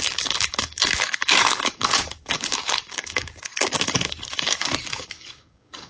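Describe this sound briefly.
Foil wrapper of a 2023 Topps Chrome baseball card pack being torn open and crinkled by hand.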